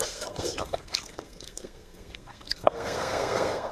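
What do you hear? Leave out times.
Close-miked eating of saucy rice with meatballs and enoki mushrooms: wet chewing and sharp mouth clicks throughout.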